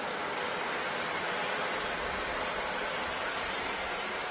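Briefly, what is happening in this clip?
A gas torch flame hisses steadily while heating a steel part toward a straw colour.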